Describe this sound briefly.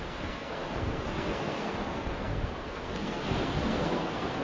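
Surf breaking steadily on a beach, with wind buffeting the microphone.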